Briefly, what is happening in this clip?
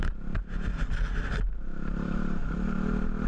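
Single-cylinder dual-sport motorcycle engine running while riding, its pitch rising and falling repeatedly with throttle and gear changes.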